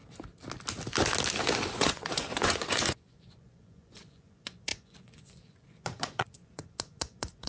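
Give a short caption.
Plastic snack pouch crinkling and being cut open with scissors.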